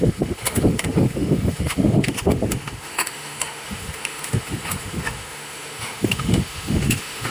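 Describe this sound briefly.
Hand tools being worked on a jacuzzi blower's plastic motor housing during reassembly: scattered small metal clicks and clinks, with two stretches of low rumbling knocks and handling bumps.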